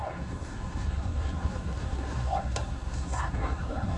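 Wind buffeting the microphone, a steady low rumble, with brief snatches of people's voices about two and a half and three and a half seconds in.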